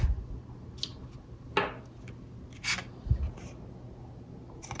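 Tarot cards being handled against a wooden tabletop: a soft thud as a card is set down at the start, then the brief slide of card stock and a few light taps and clicks as the card is picked up and held.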